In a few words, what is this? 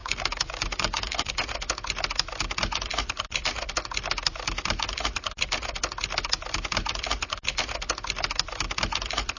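keyboard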